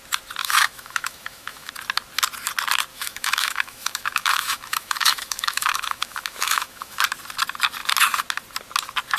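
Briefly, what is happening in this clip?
Plastic Dino Cube being twisted by hand: runs of quick clicks and scrapes as its corners turn, broken by short pauses.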